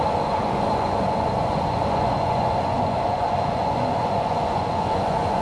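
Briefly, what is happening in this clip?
Kyoto Municipal Subway Tozai Line train running between stations in its tunnel, heard from inside the car: a steady rumble and rush of wheels on rail with a thin high tone held throughout.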